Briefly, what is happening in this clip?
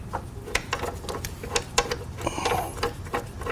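Hex keys turning and working the mounting bolts out of a motorcycle's front brake caliper.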